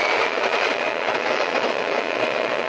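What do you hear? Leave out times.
Airbus A321-112's CFM56 jet engines spooling up to takeoff thrust.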